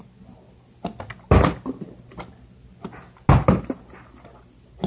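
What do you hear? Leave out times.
A partly filled plastic water bottle being flipped and landing on a ceramic tile floor again and again.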